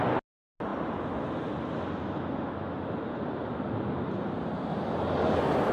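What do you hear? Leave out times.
Road traffic in a town street.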